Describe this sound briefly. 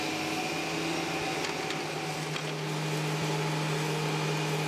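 Tracked hydraulic excavators' diesel engines running steadily under digging load, with a high whine above the engine hum.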